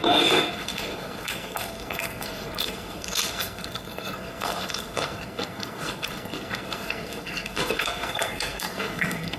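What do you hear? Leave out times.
Wooden chopsticks clicking and scraping against a stainless steel rice bowl as rice and braised pork ribs are eaten, with chewing between the clicks.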